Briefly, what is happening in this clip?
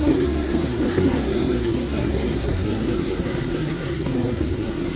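Off-road trail motorcycle engine running and revving, its pitch wavering up and down.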